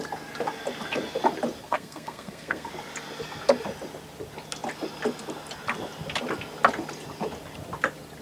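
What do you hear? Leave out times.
Small boat on floodwater: scattered, irregular light splashes and knocks against the hull, with no steady rhythm.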